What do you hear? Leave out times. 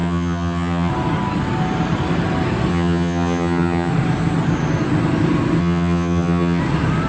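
Steady outdoor background rumble.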